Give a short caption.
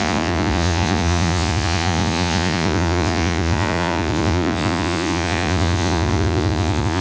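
Several full-size demolition derby cars' engines running together in a steady, loud din, with occasional revving.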